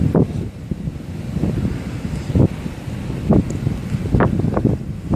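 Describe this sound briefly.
Wind buffeting a microphone in irregular, rumbling gusts.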